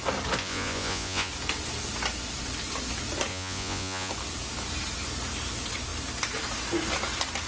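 Chopped onion and garlic sizzling steadily in a frying pan, with scattered light crinkles and clicks from a plastic ground-turkey package being handled.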